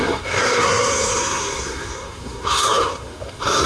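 A person yawning: one long, breathy, voiced yawn that fades away, then two short, sharp breaths near the end.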